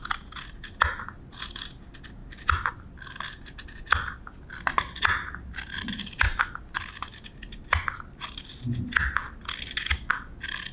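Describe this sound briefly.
Hook knife (spoon knife) cutting into the bowl of a wooden spoon: short, crisp slicing strokes as shavings are scooped out, in irregular runs with brief pauses.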